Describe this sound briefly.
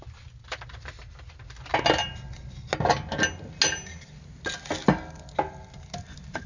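Metal clinks and knocks of a utensil against a metal cooking pot, irregular and a dozen or more, some ringing briefly, over a steady low rumble.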